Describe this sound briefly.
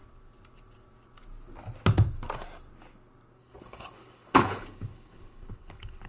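Trading cards and a cardboard hanger box being handled on a tabletop: light rustling and scraping, with four sharp knocks and taps.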